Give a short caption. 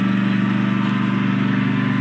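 Riding lawn mower engine running steadily at a constant speed as the mower drives along.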